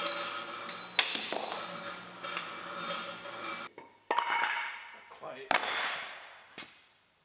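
Metal engine parts clanking and knocking against a bare Caterpillar 1693 diesel engine block during teardown, with one sharp strike that rings a little over half a second in. The steady hum drops out abruptly about halfway, and two louder sharp knocks follow.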